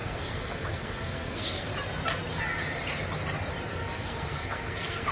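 Birds calling in a few short calls, about one and a half seconds in and again near the end, over a steady low background rumble.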